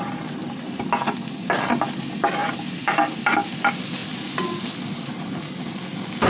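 Diced bacon (Speck) sizzling as it starts to fry in a hot cast-iron pan, with a steady hiss of frying. A wooden spoon scrapes the bacon off a wooden board into the pan and stirs it, giving a string of knocks and scrapes over the first four seconds or so and another near the end.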